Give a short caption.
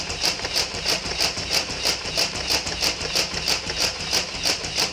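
Nerf Vulcan EBF-25 belt-fed dart blaster firing full-auto on its battery-powered motor.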